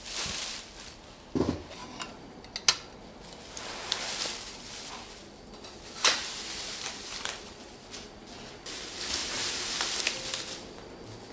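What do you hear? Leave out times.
Artificial Christmas tree being handled and put together: the plastic branches rustle and crinkle in irregular bursts, with a few sharp clicks and knocks from the stem and branch wires.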